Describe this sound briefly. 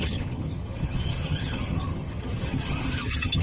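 Tent fabric rustling as it is handled and pulled at a corner.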